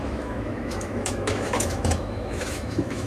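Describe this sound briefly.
Scattered light clicks and taps of hands and a small metal tool handling the plastic and metal parts inside an opened inkjet printer.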